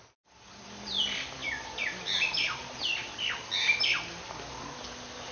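A bird calling: after a moment of silence, a quick run of short, falling chirps for about three seconds, over faint outdoor background noise.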